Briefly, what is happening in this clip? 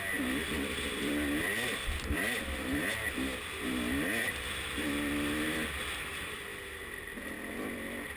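Off-road dirt bike engine revving up and down as the throttle is worked over rocky singletrack, with several sharp knocks from the bike striking rocks along the way.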